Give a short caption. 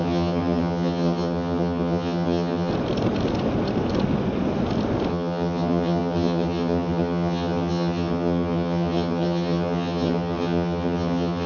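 Riding a 2016 Zero DSR electric motorcycle at a steady road speed: no engine note, just a continuous rush of wind and tyre noise with a faint steady hum. Frequent small rattles and ticks run through it.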